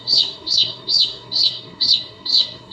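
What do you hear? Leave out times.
A newly hatched chick peeping steadily inside an incubator.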